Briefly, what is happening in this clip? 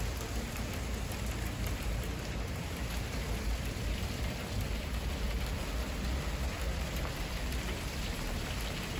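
Steady rain falling on wet pavement and street, an even hiss that holds throughout, with a low rumble underneath.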